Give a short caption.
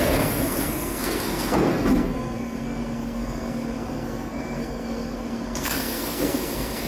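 Light-rail underground train standing at the platform, running with a steady hum. Its doors work with hisses of air and bang shut.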